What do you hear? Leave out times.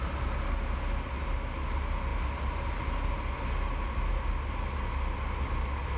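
AS350 B3e helicopter in flight.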